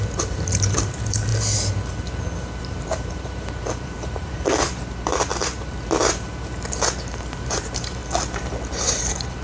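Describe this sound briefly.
A person eating close to the microphone: crisp crunchy bites and wet chewing at an uneven pace.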